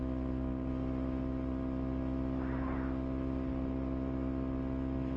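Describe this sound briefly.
Dirt bike engine running at a steady pitch as the bike cruises.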